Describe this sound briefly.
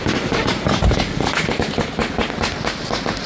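Fireworks going off in a rapid, unbroken run of bangs and crackle.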